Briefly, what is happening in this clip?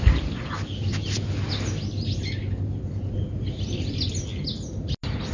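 Small birds chirping faintly and repeatedly over steady outdoor background noise.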